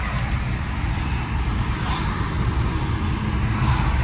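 Maruti Suzuki Brezza driving along, heard from inside the cabin: a steady low rumble of engine and tyre noise.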